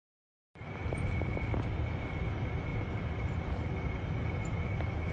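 Steady low rumble of a moving vehicle heard from inside the cabin, with a thin constant high whine over it; it cuts in abruptly just under half a second in.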